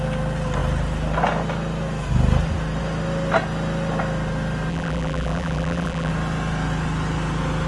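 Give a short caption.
Small engine of a Chinese tracked stand-on mini skid steer running steadily with a steady whine while the machine is driven, with a few sharp knocks along the way.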